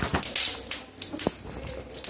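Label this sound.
frying oil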